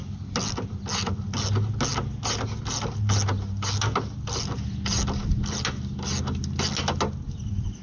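Hand ratchet clicking as a headlight mounting bolt is turned, about three clicks a second, stopping near the end, over a steady low hum.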